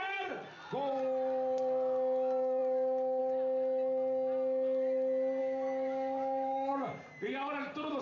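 A man's long drawn-out shout of "gol" for a scored penalty kick. A short rising call is followed by one steady note held for about six seconds.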